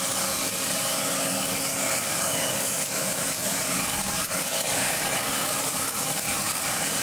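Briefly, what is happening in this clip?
Bosch UniversalGardenTidy 3000 electric garden blower-vacuum running: a steady high motor whine over the hiss of the airflow.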